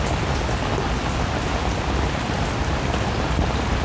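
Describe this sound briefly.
Steady, even hiss with many faint scattered ticks, sounding like rain.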